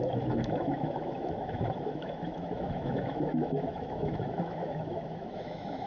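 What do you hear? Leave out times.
Scuba diver's breathing heard underwater through a GoPro housing.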